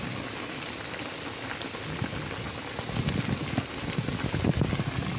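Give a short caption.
Beef tripe bubbling and sizzling in liquid in a wide steel pan over a wood fire, as a steady hiss.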